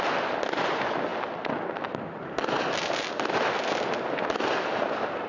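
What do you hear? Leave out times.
Aerial fireworks display.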